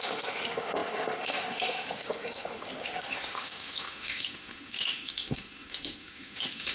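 Water running and splashing in a small stream, with many short, sharp clicks and taps over it.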